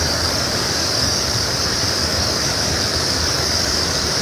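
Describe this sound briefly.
Steady rushing of a clear mountain stream.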